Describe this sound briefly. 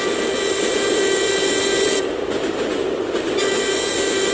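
Steam train running with a steady rumbling rush.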